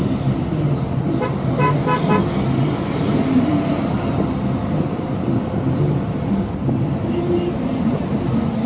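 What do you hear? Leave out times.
Car cabin traffic noise: a steady low engine and road rumble while the car drives through city traffic.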